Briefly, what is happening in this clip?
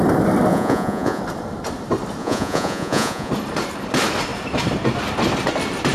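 Bangladesh Railway diesel locomotive 6510 passing close by at speed.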